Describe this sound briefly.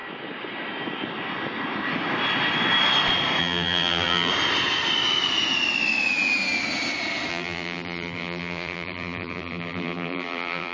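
A Boeing E-3A AWACS's four TF33 turbofan engines on landing approach.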